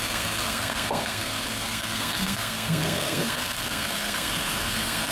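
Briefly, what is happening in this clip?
Diced bell peppers, red onion and tomatoes sizzling steadily in a stainless steel skillet as they fry in oil, with a few scattered light knocks of a knife on a cutting board as tomatoes are diced.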